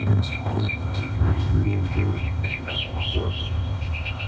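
Songbirds singing series of short repeated chirps and whistled notes, the pattern changing every second or so, over a steady low hum.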